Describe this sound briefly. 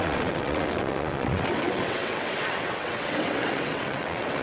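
Empty coal hopper cars of a coal train rolling past on the rails: a steady rumble and clatter of steel wheels.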